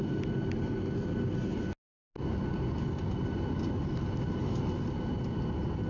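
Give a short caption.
Loud, steady rumble of an airliner's engines and rolling on the ground, heard from inside the cabin.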